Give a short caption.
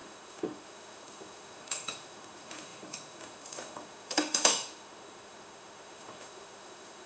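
Chopsticks and utensils clinking and scraping against ceramic plates and a bowl while someone eats: a few scattered, fairly quiet clinks.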